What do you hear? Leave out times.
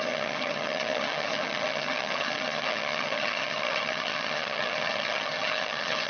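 John Deere S790 combine harvesting corn with a 12-row corn head.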